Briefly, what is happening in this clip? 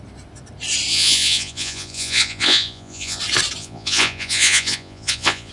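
Paper booklet being handled and its pages turned by gloved hands: short bursts of paper rustling and sliding, broken by sharp little clicks and taps.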